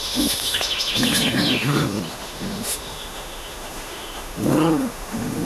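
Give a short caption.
Golden retriever puppies play-growling in short, gruff bursts while wrestling.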